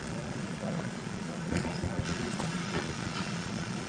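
Steady low rumbling noise with a faint hiss and a few soft clicks, with no voice.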